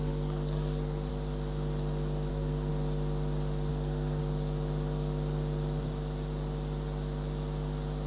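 Steady electrical mains hum, a low buzz made of many even tones, with a few faint light ticks.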